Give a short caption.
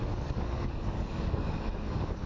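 Steady wind noise on the microphone of a moving Honda Lead scooter, with the scooter's engine humming underneath.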